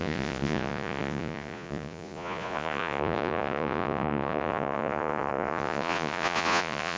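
Deep rumbling over a steady rushing noise, growing louder about two and a half seconds in.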